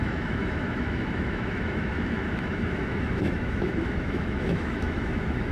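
Steady road and engine noise heard inside a car's cabin while driving on a snow-covered road, with two short thumps about three and four and a half seconds in.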